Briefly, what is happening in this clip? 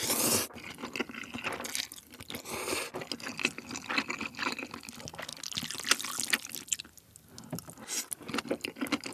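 Close-miked eating of jjajangmyeon (black bean noodles in sauce): wet, sticky chewing and lip smacking, broken by several loud noodle slurps.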